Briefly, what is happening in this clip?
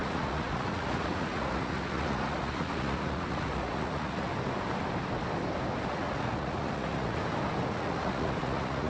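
Loud, steady rush of airflow buffeting the onboard camera's microphone as a Phoenix 1600 model glider flies, with no motor tone audible.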